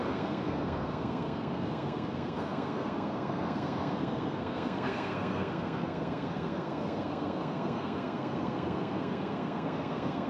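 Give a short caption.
A train running through the station: a steady rumble, with a few faint clicks and squeaks.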